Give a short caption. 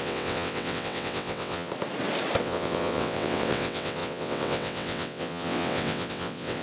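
Many machine guns firing at once along a firing line, their bursts overlapping into continuous gunfire with no pause.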